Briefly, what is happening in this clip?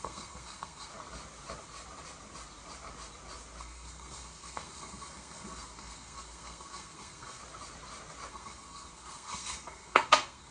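Hand work on an old pellet gun at a workbench: light scraping and small taps of a hand tool on the gun over a steady faint hum.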